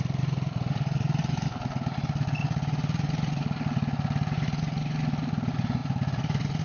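Engine of a homebuilt 1963 tractor running steadily, with a fast, even exhaust beat.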